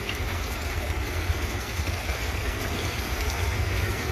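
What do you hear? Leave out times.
Steady rain falling on garden foliage and pavement, a constant hiss with many small drops ticking close by, over a low steady rumble.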